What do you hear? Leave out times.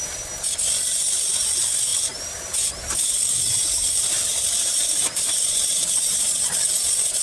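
Electric arc welding on steel tubing: a steady sizzling hiss, broken by a few short pauses where the arc stops and is struck again.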